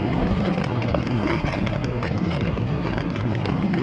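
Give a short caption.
Series 700-7000 Railstar Shinkansen heard from inside the passenger car while running: a steady low rumble from the wheels and running gear.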